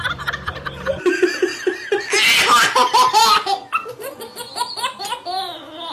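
A baby laughing in repeated bursts of belly laughs and giggles, starting about a second in and loudest around the middle.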